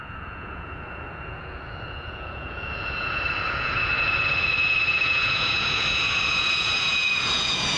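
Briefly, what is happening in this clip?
F-15 fighter jet's twin jet engines on takeoff, a high whine over a low rumble that grows much louder as the jet comes close.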